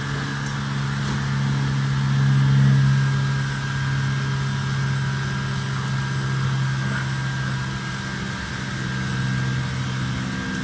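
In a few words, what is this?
motor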